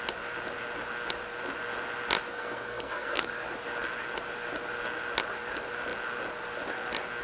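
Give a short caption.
1980s Speed Queen Maxi Load top-load washing machine running.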